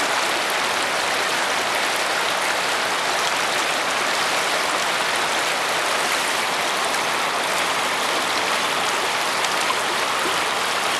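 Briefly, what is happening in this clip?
Shallow river running over and around rocks: a steady rushing of water.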